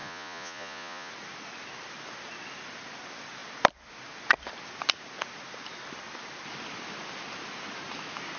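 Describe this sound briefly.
Steady hiss of rain in the forest, with scattered sharp knocks and scrapes of a knife working wood.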